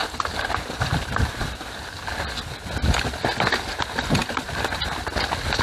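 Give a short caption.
Mountain bike rolling over a dirt and leaf-litter forest trail.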